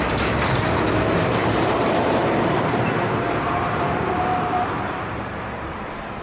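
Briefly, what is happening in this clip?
A heavy vehicle driving past.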